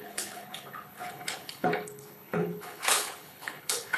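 Irregular metal clinks and knocks, about ten in all, as a BMW N52 cylinder head is rocked and worked free of the engine block during removal.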